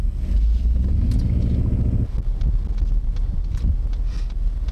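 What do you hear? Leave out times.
Low road rumble and wind noise from an Airstream travel trailer rolling under tow.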